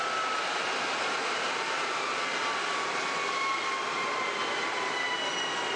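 Frontier Airlines Airbus A320neo's jet engines running with a loud, steady rush. Several whining tones slowly fall in pitch as the engines wind down at the gate.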